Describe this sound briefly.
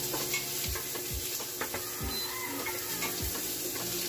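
Chopped garlic sizzling in hot cooking oil in a stainless pressure-cooker pot, with a wooden spatula scraping and knocking against the pot as it is stirred.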